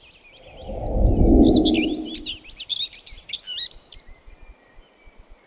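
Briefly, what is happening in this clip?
Birds chirping and singing in three bursts of quick high notes over a faint steady hiss.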